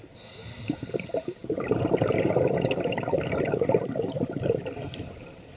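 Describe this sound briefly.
Scuba diver breathing through a regulator underwater.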